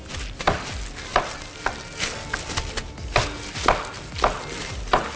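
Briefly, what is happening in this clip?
Kitchen knife chopping carrots on a cutting board: about a dozen sharp chops at an uneven pace, with short pauses between them.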